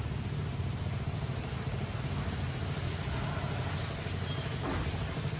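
A small engine running steadily with a low, fast-pulsing rumble, and a brief squeak falling in pitch about five seconds in.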